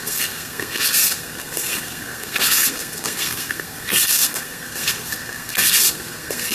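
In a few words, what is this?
book pages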